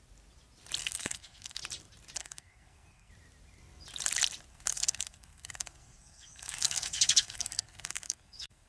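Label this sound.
bird bathing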